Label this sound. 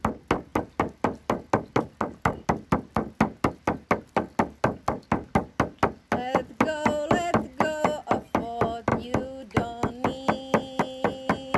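frame drum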